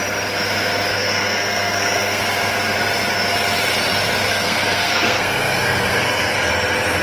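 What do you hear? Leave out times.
Electric coffee grinding machine running steadily as it grinds roasted coffee beans to powder. A motor hum sits under a high whine that wavers slowly up and down in pitch.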